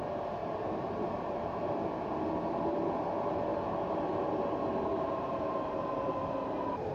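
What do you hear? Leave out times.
Alstom Citadis 302 tram heard from inside the saloon on the move.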